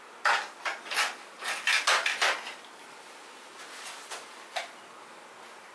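Metal ear-cleaning tools clinking against each other and the tool tray as they are handled: a quick run of sharp clinks and knocks over about two seconds, then two lighter ones.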